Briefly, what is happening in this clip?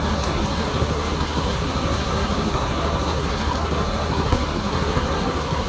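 An engine running steadily at a constant speed.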